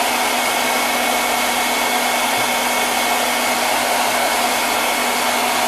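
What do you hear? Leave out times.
Handheld hair dryer running steadily: a continuous rush of air with a steady motor hum under it.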